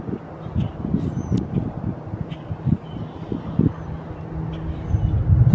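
Footsteps and handling bumps from a handheld camera being carried outdoors, with a few short, faint bird chirps. About four seconds in, a faint steady hum starts: a distant Sea-Doo personal watercraft engine on the lake.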